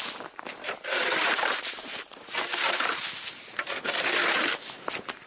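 A long-handled snow shovel scraping and scooping wet slush and snow off the ice around ice-fishing holes, in several long scrapes of about a second each.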